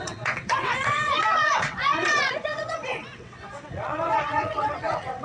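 Children's voices shouting and calling out around a youth football pitch, several voices overlapping, loudest in the first half and dropping off briefly in the middle.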